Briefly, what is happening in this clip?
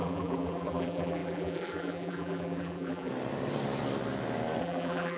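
Several Honda Super Cub race bikes pass one after another, their small single-cylinder four-stroke engines running at high revs. The pitch rises and falls as each bike goes by.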